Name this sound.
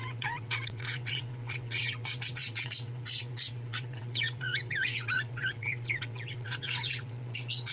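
budgerigar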